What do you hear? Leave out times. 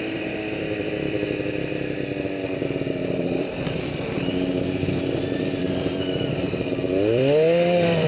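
Snowmobile engine running under way.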